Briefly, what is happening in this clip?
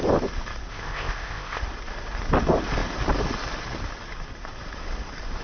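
Wind buffeting the microphone, with the steady hiss of sliding down groomed snow. The hiss swells in a few short scrapes as the rider turns.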